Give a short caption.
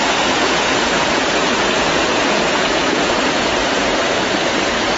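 Shallow river channel flowing over a gravel bed: a steady rush of running water.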